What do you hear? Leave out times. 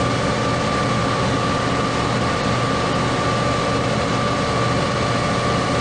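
Metal lathe running steadily, its spindle turning a part held in a 5C collet for facing to length: a constant whine over a low hum.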